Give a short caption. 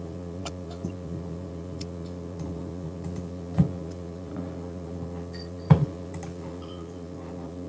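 Scattered computer keyboard and mouse clicks over a steady electrical hum.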